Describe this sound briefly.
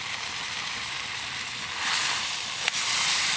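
Thick buffalo steak sizzling in hot fat in a cast-iron skillet as it is seared on its edge.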